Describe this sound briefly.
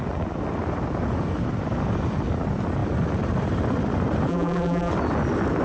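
A vehicle is running while moving, with wind rushing over the microphone, as a steady dense rumble that gradually gets louder.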